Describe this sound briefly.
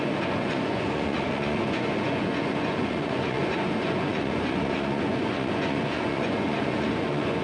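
Steady road traffic: heavy trucks running and passing, a continuous rumble with rattling.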